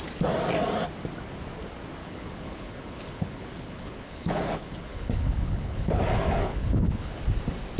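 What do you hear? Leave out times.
Pond underlay fabric rustling and scuffing in irregular short bursts as it is handled and pressed into the hole.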